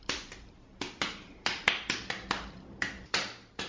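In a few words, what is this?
hand slaps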